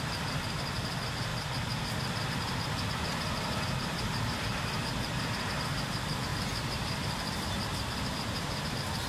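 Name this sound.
car horn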